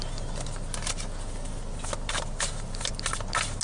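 Tarot cards being handled and laid out: a string of short, irregular clicks and snaps over a steady low hum.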